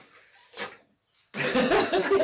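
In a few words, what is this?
man's voice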